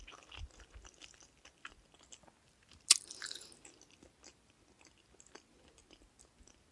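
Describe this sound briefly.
Close-miked sounds of a person chewing and biting food, soft and scattered, with a few sharp crisp snaps.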